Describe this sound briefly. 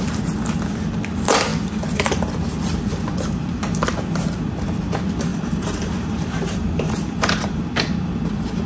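Small cardboard boxes and packaging being handled and opened by hand: scattered light taps, scrapes and rustles.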